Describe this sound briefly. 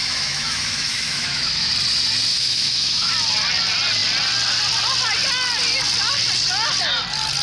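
Engines of several demolition derby cars running together in a steady drone.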